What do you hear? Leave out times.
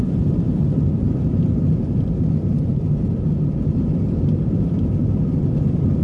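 Airbus A319 jet engines at takeoff thrust, heard from inside the cabin during the takeoff roll and climb-out: a loud, steady rumble with a constant hum.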